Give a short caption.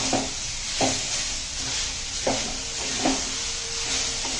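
Spatula stirring and scraping grated coconut and sugar in an aluminium kadai over a low flame, with a steady hiss as the moist coconut cooks. Irregular knocks come as the spatula strikes the pan.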